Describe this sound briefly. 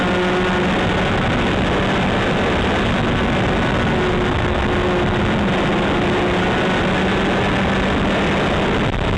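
Small model-airplane engine running loud and close, with rushing wind noise over the onboard microphone.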